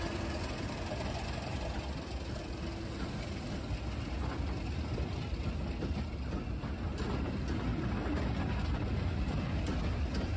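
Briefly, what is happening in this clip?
Diesel locomotive passing close by hauling coaches.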